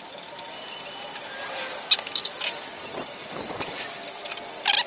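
Scattered light clicks and rattles of a screwdriver and plastic parts as a CRT TV's plastic back casing is worked on by hand, with a cluster of clicks about two seconds in and another near the end.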